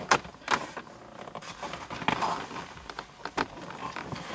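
Handling noises: scattered clicks, taps and rustling, as of plastic tools and parts being picked up and moved about.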